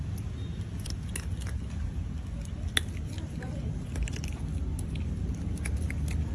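An otter chewing dry kibble pellets with its mouth open: a string of crisp crunches and clicks, one sharper crack about three seconds in. A steady low rumble sits underneath.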